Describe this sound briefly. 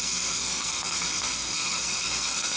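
Steady hiss of surgical suction with the high whine of a dental implant handpiece running in the implant site.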